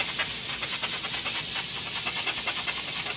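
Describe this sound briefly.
Steady high hiss of a spray jet blowing through the cooling core of a Caterpillar 950F loader's radiator to clean it out, with a fast fine flutter.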